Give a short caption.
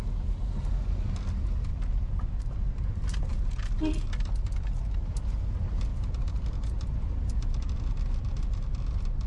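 Car cabin noise while driving slowly over a rough dirt road: a steady low rumble from the engine and tyres, with many small clicks and rattles throughout.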